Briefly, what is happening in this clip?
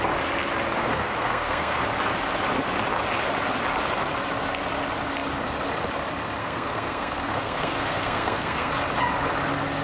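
John Deere 6900 tractor's six-cylinder diesel engine running steadily as it tows a grain trailer across a farmyard.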